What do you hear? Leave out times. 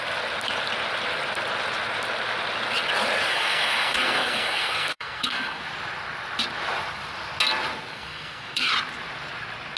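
Pork liver with green peppers and cauliflower stir-frying in a large wok over a wood fire.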